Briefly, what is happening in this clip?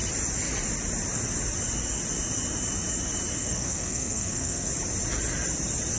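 Night-time crickets chirring in a steady chorus over a constant low background rumble.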